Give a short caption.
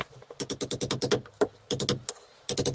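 Hammer striking a chisel held against the wall, cutting off the protruding end of a plastic wall plug: a few separate taps.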